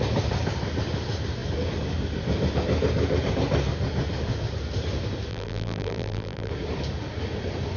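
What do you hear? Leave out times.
A freight train's coal hopper cars rolling past on the rails, the wheels clattering and rumbling steadily.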